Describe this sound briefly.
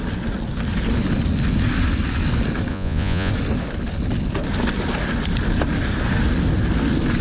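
Wind buffeting the microphone of a mountain bike riding down a flow trail: a steady low rumble throughout, with scattered clicks and rattles from the bike.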